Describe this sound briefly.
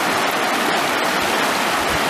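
Hoh River flowing fast and shallow over gravel bars: a steady, even rush of water.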